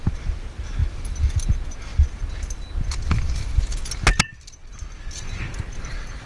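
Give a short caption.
Metal climbing hardware clinking and jangling on a climber's harness, with rustling and rubbing close to the microphone as the body moves in the crack.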